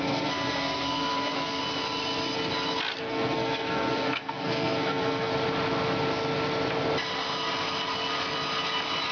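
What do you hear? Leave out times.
Hydraulic lumber edger running, its circular saw blades ripping the edges off boards fed through one after another.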